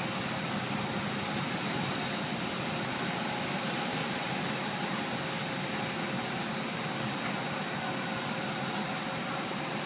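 Steady machine hum and hiss with a couple of faint constant tones, unchanging throughout.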